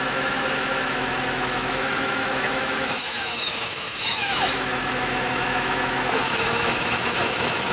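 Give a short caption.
Valtra forestry tractor's engine running steadily while driving the hydraulics of a crane-mounted Farmi 35 energy grapple.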